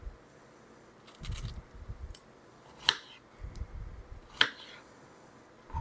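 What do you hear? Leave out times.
Kitchen knife dicing strawberries on a plastic cutting board.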